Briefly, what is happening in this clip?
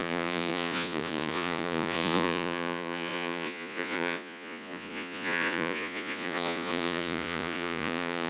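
Electric mountain bike running downhill over loose gravel and rock: a steady crunch of tyres with frequent knocks and rattles from the bike.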